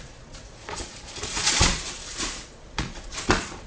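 Tissue paper rustling and a cardboard shoebox being handled as a shoe is packed away, with a few light knocks. The loudest rustle comes just before two seconds in.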